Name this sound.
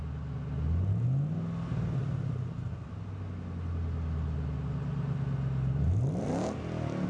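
car exhaust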